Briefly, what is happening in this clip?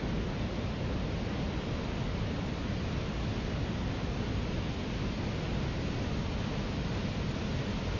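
Waterfall: a loud, steady rush of falling water.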